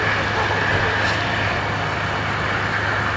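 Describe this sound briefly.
A passenger train pulling away: a steady rumble and rail noise from its coaches, slowly fading as the train recedes.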